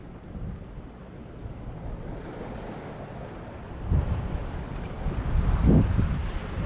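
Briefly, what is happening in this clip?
Wind buffeting the microphone over waves washing against lava rocks.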